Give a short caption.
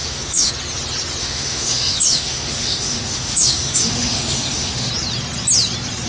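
White-eye (pleci) chirping.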